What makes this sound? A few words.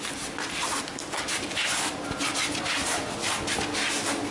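handling noise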